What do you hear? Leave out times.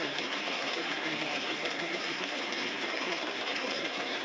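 Metal lathe running, its chuck spinning a small steel workpiece against the cutting tool, a steady dense mechanical clatter and hum.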